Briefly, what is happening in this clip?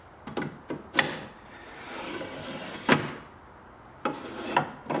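Small white oak desk drawer being slid and handled: wood rubbing on wood, with about seven sharp wooden knocks.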